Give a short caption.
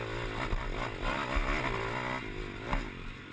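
Pit bike's small single-cylinder engine revving up and dropping back again and again as it is ridden hard on a dirt track, heard from a camera on the bike. Wind buffets the microphone, and knocks and rattles come through from the bumps.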